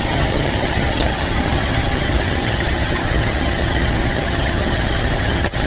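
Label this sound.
ambient noise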